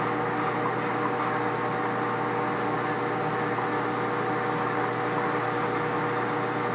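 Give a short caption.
Microwave oven running while heating a banana: a steady hum and whir.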